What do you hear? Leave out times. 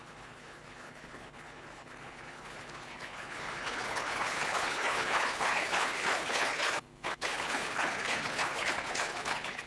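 Theatre audience applauding.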